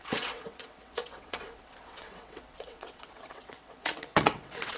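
Scattered light clicks, knocks and plastic rustles of hands handling a CB radio, its coiled microphone cord and air-cushion packaging in a cardboard box, with a louder cluster of knocks about four seconds in.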